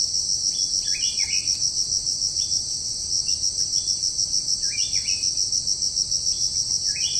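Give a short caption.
Steady, high-pitched insect chorus with a fast pulsing trill, with about five short bird calls scattered over it.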